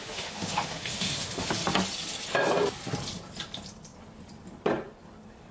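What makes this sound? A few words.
water tap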